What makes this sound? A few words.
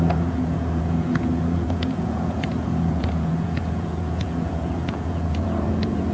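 rumble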